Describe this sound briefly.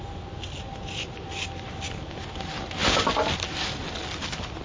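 Hands rustling and handling things in dry fallen leaves, in scattered small sounds.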